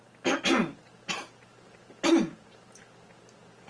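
A woman coughing four times: two quick coughs about half a second in, a third a little later, and the loudest just past two seconds. The coughing comes from a dry throat that keeps playing up while she tries to sing.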